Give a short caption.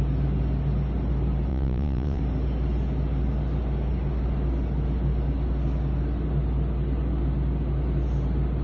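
Steady low hum and rumble with a constant droning tone, unchanging throughout.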